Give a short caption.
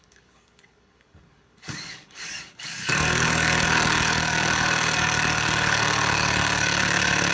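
Makita 14.4 V cordless impact driver (model 131) run with no load: a few short trigger pulls with the motor whining up and back down.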